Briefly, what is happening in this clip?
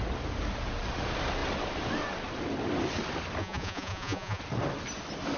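A torrent of floodwater rushing and crashing.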